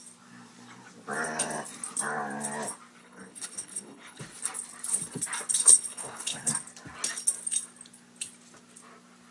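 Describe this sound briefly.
Two wolfdogs play-fighting: intermittent growling and scuffling.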